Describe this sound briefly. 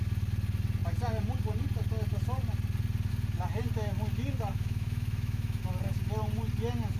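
People talking over the steady low running of an idling motorcycle engine.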